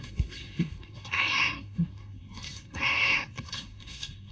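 Domestic cat meowing twice, about a second in and again about two and a half seconds in, over a faint steady hum.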